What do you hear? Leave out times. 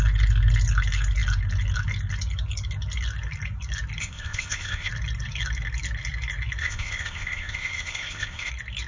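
Melted beeswax dripping from a freshly soaked ball of hemp twine back into a slow cooker pot: a fast patter of drops that thins out gradually as the ball drains, over a low steady hum.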